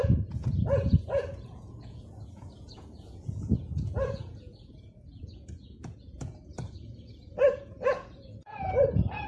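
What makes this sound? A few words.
dog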